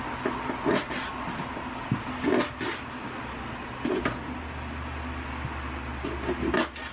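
Kitchen knife chopping the claws off raw chicken feet on a bamboo cutting board: about five sharp knocks of the blade striking the wood, irregularly spaced, over a low steady hum.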